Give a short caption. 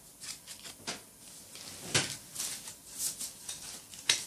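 Plastic packaging crinkling and rustling in irregular bursts of short clicks as wrapped merchandise is handled.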